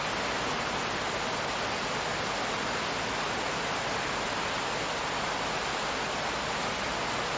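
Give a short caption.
Steady rain falling, an even hiss that doesn't change in strength.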